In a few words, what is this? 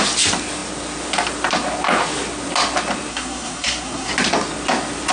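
hand tapping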